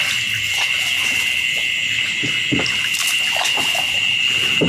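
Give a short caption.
Steady high-pitched night chorus of insects.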